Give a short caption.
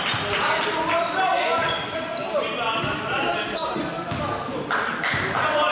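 A basketball bouncing repeatedly on a hardwood gym floor during live play, mixed with players' voices calling out in the gym.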